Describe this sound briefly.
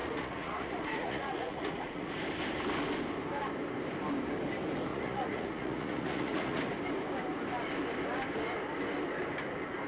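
An R188 subway car running at speed, heard from inside the car: a loud, steady noise of wheels on rail, with a few faint clicks.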